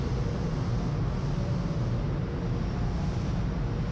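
Steady low mechanical rumble with a faint hum above it.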